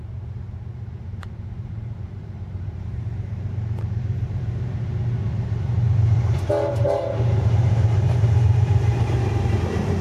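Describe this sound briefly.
Norfolk Southern diesel-electric freight locomotive approaching and passing close by. Its engine rumble builds.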